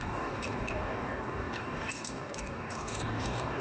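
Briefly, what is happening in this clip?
Scattered light metallic clicks and small rattles as fingers loosen the nuts on the threaded metal barrel of a 3D printer's auto bed leveling sensor and work it out of its bracket. A faint steady high tone runs underneath.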